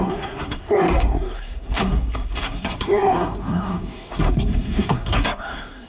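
An old elevator's wooden swing landing door and cabin doors being opened and shut: short creaking squeals from the hinges, with latch clicks and a couple of dull thuds.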